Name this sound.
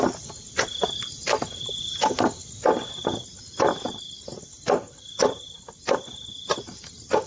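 machete chopping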